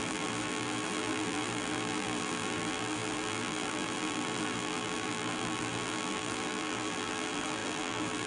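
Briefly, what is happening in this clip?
Metal lathe running at a steady speed, its chuck spinning a rifle barrel set up for cutting the muzzle thread: a steady machine hum with a few held pitches.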